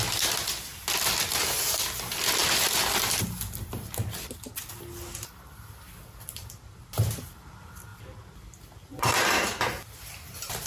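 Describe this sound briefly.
Rustling of a plastic shopping bag and product packaging in irregular bursts as items are taken out and handled, with a few soft knocks.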